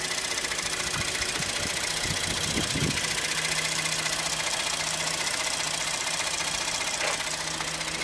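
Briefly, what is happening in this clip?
2014 Ford F-150's 3.5-litre EcoBoost twin-turbo V6 idling steadily, heard up close with the hood open.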